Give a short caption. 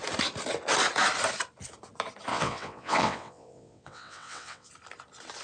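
A cardboard gift box being opened and its plastic insert tray pulled out and handled: scraping, rubbing and crinkling of cardboard and plastic.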